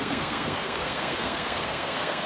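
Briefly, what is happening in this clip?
Water of a shallow rocky stream rushing over boulders and a small waterfall pouring onto rocks: a steady, even rush that doesn't let up.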